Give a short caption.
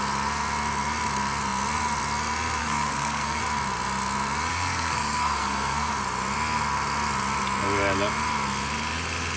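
Honeybees buzzing around an opened hive as its frames are lifted out: a steady hum whose pitch wavers slightly.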